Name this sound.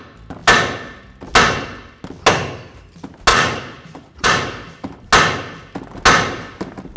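hammer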